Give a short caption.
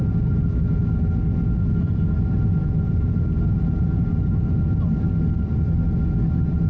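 Boeing 777-200ER's twin jet engines and rushing airflow, heard from inside the cabin as the airliner climbs out after takeoff: a loud, steady, deep noise.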